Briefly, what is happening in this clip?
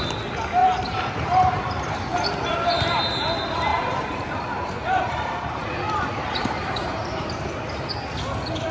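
A basketball bouncing and being dribbled on a hardwood gym floor, over the indistinct chatter of players and spectators in a large, echoing hall. Brief high squeaks come several times, the kind made by sneakers on the court.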